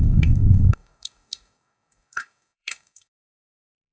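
A loud low rumbling drone cuts off suddenly about a second in. Then water drips from a kitchen tap: about five faint, sharp plinks at uneven intervals.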